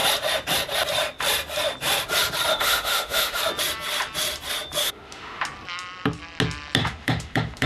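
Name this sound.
hand saw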